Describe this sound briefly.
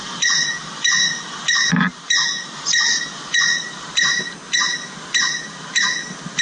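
Recorded call of the little wood-rail (Aramides mangle) played back from a handheld speaker to call the bird in.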